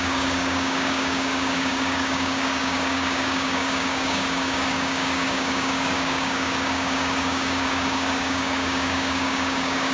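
Industrial thermoforming machine running at idle: a steady, even mechanical hum with one strong low tone over a constant hiss, unchanging throughout.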